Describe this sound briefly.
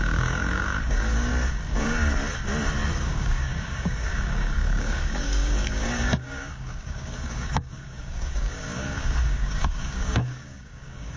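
Yamaha YZ250 two-stroke dirt bike engine revving up and down as it is ridden, with a few sharp knocks and clatter.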